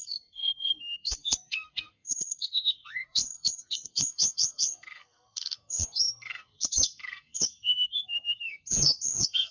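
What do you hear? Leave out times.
Male tledekan gunung (hill blue flycatcher) singing: loud, fast phrases of high-pitched warbling and chirping notes, one after another with short pauses between them.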